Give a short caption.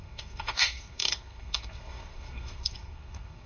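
Irregular light clicks and taps of small hand-tool work on the plastic keyboard deck of a laptop as tiny fasteners holding the keyboard are worked loose, with a few sharper clicks among them.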